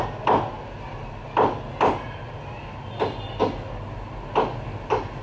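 A spoon knocking and scraping against a cooking pot as the liquid in it is stirred: short, irregular clatters, about nine in all.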